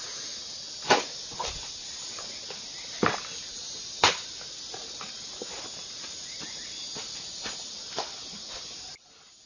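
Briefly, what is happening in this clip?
A metal shovel digging and scraping into loose soil, with a few sharp strikes, over a steady high hiss.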